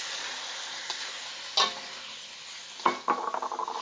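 Beef and sauce sizzling in a hot wok while being stirred, the sizzle slowly easing. A utensil knocks sharply against the wok twice, then rattles against it quickly near the end.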